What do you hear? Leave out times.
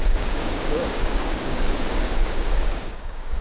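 Fast-flowing river rushing over rapids, with gusts of wind rumbling on the microphone.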